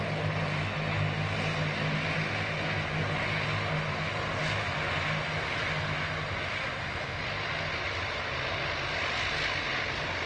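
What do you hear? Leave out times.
Propeller aircraft engines running.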